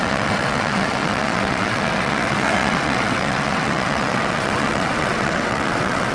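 Water-cooled desktop PC running: a steady whir of its cooling fans and pump with a faint low hum.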